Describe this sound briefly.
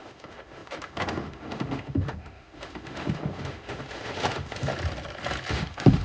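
Plastic bubble mailer being handled and torn open along its pull-off tear strip: irregular crinkling and rustling of the plastic with a few sharp thumps.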